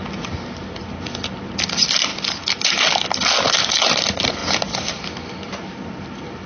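Foil wrapper of a 2014 Bowman Draft baseball card pack being torn open and crinkled by hand, a burst of crackling rustle starting about one and a half seconds in and lasting about three seconds.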